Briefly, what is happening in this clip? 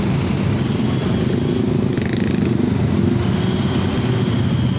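Heavy traffic of many scooters and motorcycles running together, a steady low engine drone.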